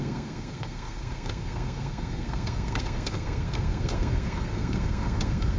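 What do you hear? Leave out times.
Ford Ranger pickup driving slowly over a rough, rocky dirt track, heard from inside the cab.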